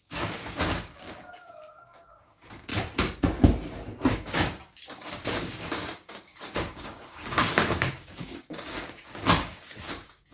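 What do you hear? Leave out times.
A cardboard shipping box being cut and torn open: irregular bursts of scraping, tearing and rustling from tape, cardboard and plastic wrap, with a few sharp knocks.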